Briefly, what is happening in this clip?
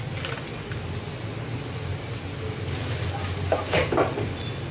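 Tofu, onions and chillies sizzling quietly in a frying pan over a steady low hum.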